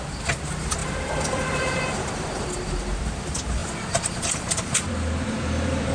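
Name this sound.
screws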